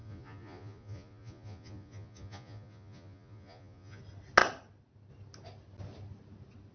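Small plastic makeup palette case handled in the hands, giving light plastic clicks and taps, with one loud sharp click about two-thirds of the way through.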